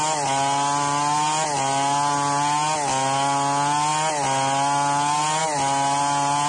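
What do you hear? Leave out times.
Chainsaw ripping lengthwise through a squared log to cut it into boards, running under load without a break.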